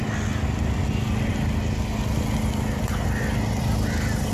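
Steady low engine drone with a constant hum, and one sharp click about three seconds in.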